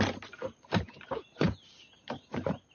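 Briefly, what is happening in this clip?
A large blade chopping at the base of a bamboo clump to cut out young bamboo shoots.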